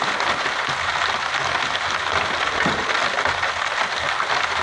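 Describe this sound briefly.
Steady rain falling, with a dense scatter of small drop hits ticking over an even hiss.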